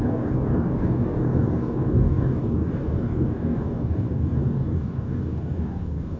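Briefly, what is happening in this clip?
Steady low rumble of road and engine noise from inside a moving car.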